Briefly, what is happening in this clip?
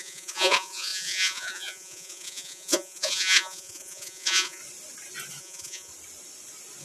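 Metal mesh strainer ladle clinking and scraping against an aluminium cooking pot, about eight or nine separate strokes, with small splashes. It is scooping whole spices out of boiling spiced water.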